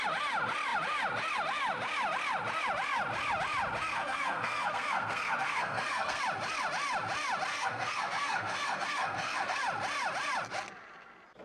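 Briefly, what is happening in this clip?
Cold start of a UTB 650 tractor's diesel engine: the starter motor cranks it in short bursts.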